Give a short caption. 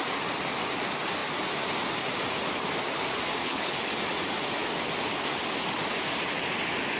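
Waterfall on a mountain stream, water rushing steadily.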